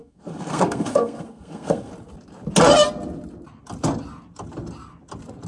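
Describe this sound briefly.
Irregular metal clunks, knocks and scraping as a pickup truck is jacked and pushed off a trailer onto loading ramps.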